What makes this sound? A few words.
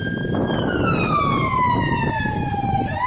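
siren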